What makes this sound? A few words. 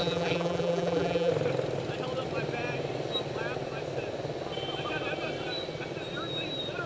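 motorcycle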